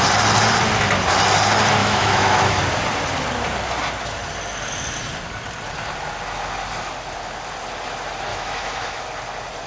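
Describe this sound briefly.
Engine of a tracked all-terrain carrier running at a steady pitch under load while towing an SUV, with repeated short bursts of harsher noise.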